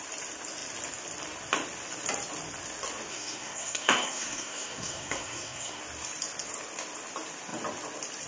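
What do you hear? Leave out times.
Kappa vada (tapioca fritters) deep-frying in hot oil in a steel kadai: a steady sizzling hiss with scattered sharp pops and clicks.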